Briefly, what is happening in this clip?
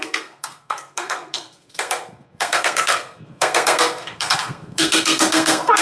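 Handheld electric cutter with a stone-cutting disc grinding into a stone countertop.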